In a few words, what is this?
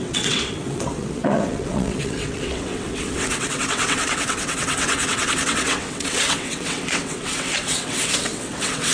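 cloth rubbing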